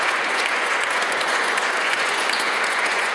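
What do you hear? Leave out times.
Audience applauding steadily, without a break.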